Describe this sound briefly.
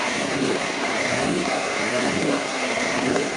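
DuroMax XP13000EH dual-fuel portable generator running and surging, its engine revving up and down in a repeating cycle: the carburetor is starved for fuel by a faulty fuel selector switch.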